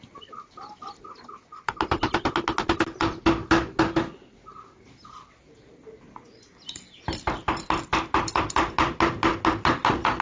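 A wood-carving chisel tapped into a teak board in quick, light, even strokes, about six a second, in two runs with a pause between. Faint bird chirps sound in the quieter stretch near the start.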